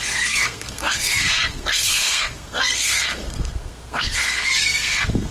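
Monkeys giving high-pitched, wavering squeals, about five calls spaced roughly a second apart.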